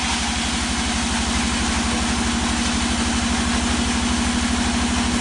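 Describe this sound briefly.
Large sawmill band saw running steadily while ripping a plank of old teak lengthwise. A constant hum with fast low pulsing from its drive sits under the hiss of the blade in the wood, and the hiss brightens and dims a few times as the cut goes on.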